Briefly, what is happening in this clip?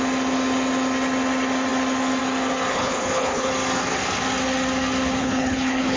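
Belt-driven rock salt grinding machine, driven by a 3 HP electric motor, running with a steady hum and whine while chunks of rock salt are crushed to powder.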